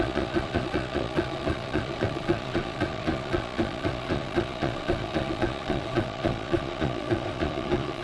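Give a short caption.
MakerBot Replicator 3D printer printing: its stepper motors whir and buzz as the print head and build plate move, over a steady hum.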